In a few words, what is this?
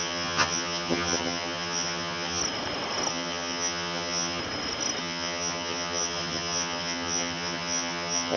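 insects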